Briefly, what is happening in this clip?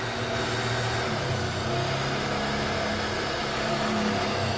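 Power drill driving roofing screws through corrugated iron sheets, its motor whining up and down in repeated runs.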